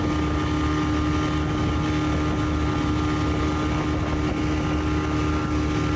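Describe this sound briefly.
Motorboat engine running at a steady high speed, one constant pitch, over the rushing hiss of the wake and wind.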